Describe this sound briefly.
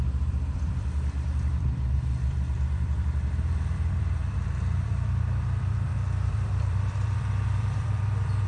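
Heavy diesel construction machinery running with a low, steady engine note.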